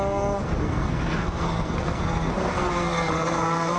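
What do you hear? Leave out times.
Onboard sound of a small racing engine accelerating hard through the gears.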